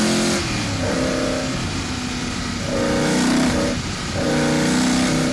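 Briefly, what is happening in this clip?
GT40 replica's V8 engine heard from inside the cabin, driven hard: the engine note climbs, breaks off at each gear change and falls away when the car slows for bends, over wind and tyre noise.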